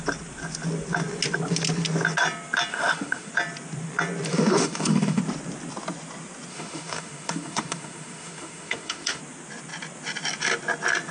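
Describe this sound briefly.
Steel tools clicking and clinking irregularly against the EGR tube nut on the exhaust manifold as a wrench is fitted on it and levered with a pry bar to break the nut loose.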